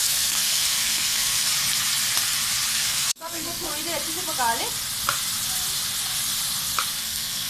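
Chopped green bell pepper and carrots sizzling in hot oil in a wok while being stirred with a metal spoon, with a few sharp clicks. The hiss breaks off for an instant about three seconds in.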